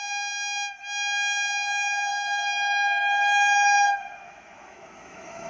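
A WAP-7 electric locomotive's horn sounds as the express approaches. It breaks off briefly about a second in, then sounds again, louder, and stops about four seconds in. The rumble of the train running at speed then builds as it nears.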